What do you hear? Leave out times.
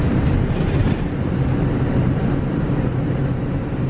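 Kyoto City Bus heard from inside while driving: a steady low engine hum under road noise, with a few brief rattles.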